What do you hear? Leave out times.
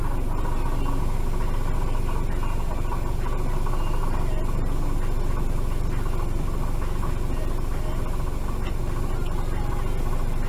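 Car engine idling while stopped, a steady low rumble heard from inside the cabin.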